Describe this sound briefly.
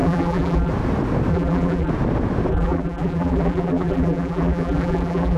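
Steady, loud wind buffeting the microphone of a camera riding on a moving vehicle at road speed, with vehicle and road noise underneath.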